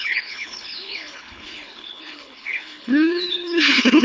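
Small birds chirping in the background. About three seconds in, a much louder drawn-out call whose pitch rises and falls over about a second, followed by a short broken cry.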